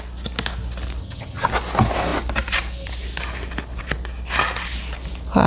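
Cardboard pages of a board book being handled and flipped: a scatter of soft rustles and light clicks, with one sharper tap about one and a half seconds in.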